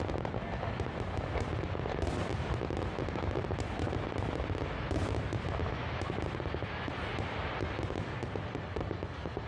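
Aerial fireworks display: a dense barrage of sharp bangs and crackling shell bursts in quick succession, thinning slightly near the end into a low rumble.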